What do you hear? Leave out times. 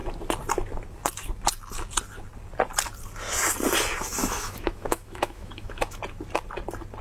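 Close-miked eating: a person biting and chewing cake and glazed meatball skewers, with many short, sharp clicks from the mouth and food throughout and a few louder bursts along the way.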